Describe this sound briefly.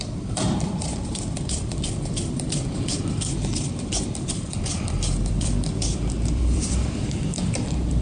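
Screwdriver working a screw on a motor terminal block, clamping the live wire.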